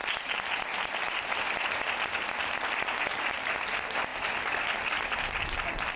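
Audience and panel applauding with hand claps. The applause starts suddenly, holds steady, and dies away near the end.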